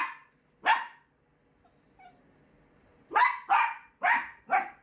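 Dachshund barking at an unfamiliar person: two barks, a pause of about two seconds, then a quick run of five barks.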